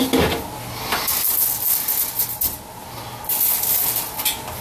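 Rifle bullets being rubbed dry in a microfiber towel: cloth rustling in two spells, with light clinks of the metal bullets against each other.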